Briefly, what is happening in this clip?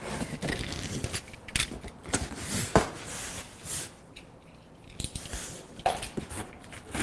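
Cardboard shipping box being opened by hand: the packing tape is broken and the flaps are scraped and pulled back, making irregular scrapes, rustles and sharp clicks.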